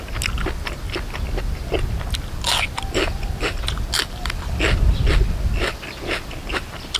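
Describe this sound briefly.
A person biting and chewing crunchy som tam salad close to the microphone.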